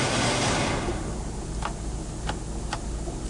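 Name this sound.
blower fan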